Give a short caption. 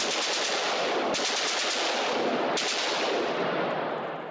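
FN SCAR 16 rifle (5.56 mm) firing three full-auto bursts of rapid shots.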